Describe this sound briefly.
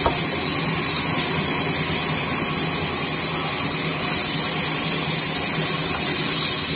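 Sawmill band saw running and ripping through a log, a steady high-pitched hiss that holds without a break.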